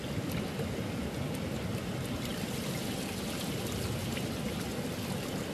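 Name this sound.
water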